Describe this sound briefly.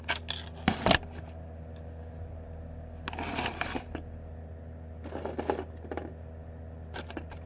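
Handling noise: scattered clicks.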